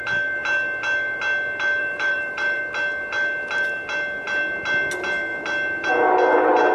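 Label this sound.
train horn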